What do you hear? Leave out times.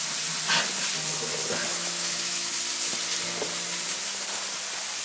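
Steady sizzling hiss of smashed venison burger patties frying on a hot grill plate.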